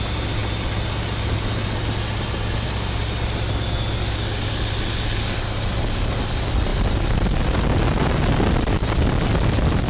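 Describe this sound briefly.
Loud wind rush over the microphone mixed with the steady drone of the biplane's engine, heard from inside the open cockpit in flight.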